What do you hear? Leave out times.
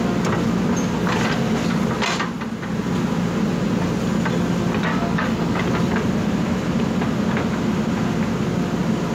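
JCB 3DX backhoe loader's diesel engine running steadily under load as it digs.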